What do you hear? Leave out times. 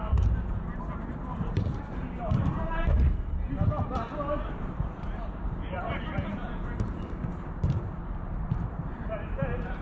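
Players calling out during a small-sided football game, with scattered sharp thuds of the ball.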